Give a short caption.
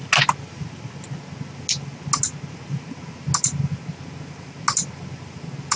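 Computer mouse clicking, about ten short, sharp clicks at irregular intervals, some in quick pairs, as points of a line are placed in a drawing program. A faint steady low hum lies underneath.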